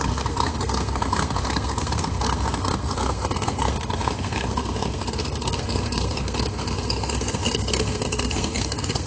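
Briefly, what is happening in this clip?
Engines of Limited Drag Radial race cars running loud.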